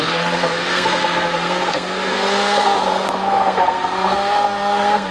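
Rally car engine revving up in the first half-second, then held at high, steady revs as the car drives flat out on loose gravel, with the hiss of the tyres throwing gravel. Two sharp clicks come in the middle, and the revs dip briefly near the end.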